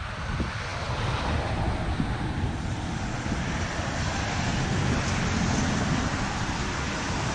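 Wind buffeting the microphone outdoors: a low, uneven rumble.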